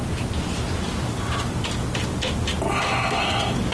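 A glue brush tapping and dabbing thick hide glue onto a shield's edge: scattered light clicks and taps, with a short scratchy scrape about three seconds in.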